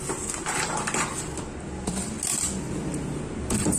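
Thin white plastic sheets from inside a monitor being lifted and slid by hand: a few short rustling scrapes and clicks, the sharpest a little past halfway and another near the end.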